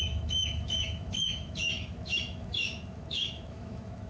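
Baby chick peeping loudly and repeatedly, about two peeps a second, stopping about three and a half seconds in.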